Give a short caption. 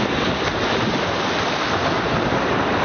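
Gentle ocean waves washing onto a sandy shore: a continuous rush of surf that swells and eases.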